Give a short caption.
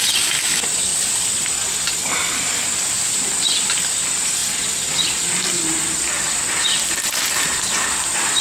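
Steady high-pitched insect chirring.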